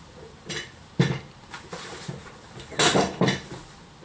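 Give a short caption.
Knocks and clatter from an office chair's seat and gas-lift piston as the piston is fitted into the star base.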